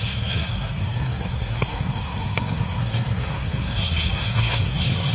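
High-pitched squeaky calls, typical of a baby monkey, come briefly at the start and again near the end, over a steady low rumble of outdoor background noise.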